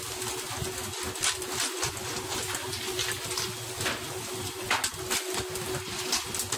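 Steady rush of water along the hull of a moving fishing boat, with a steady engine hum underneath and irregular sharp slaps and thuds as tuna, flung in on pole-and-line rods, land on the deck, the loudest about four and a half seconds in.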